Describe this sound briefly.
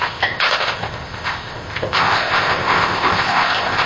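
Utensils clinking and tapping against a ceramic bowl as shredded papaya salad is served into it.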